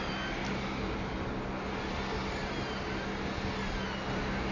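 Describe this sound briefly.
A machine running steadily, with a low hum and a higher whine that wavers up and down in pitch.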